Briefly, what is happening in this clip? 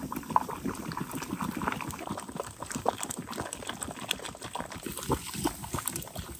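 Water boiling hard in a large pot around sealed glass jars of fish cooking in a water bath.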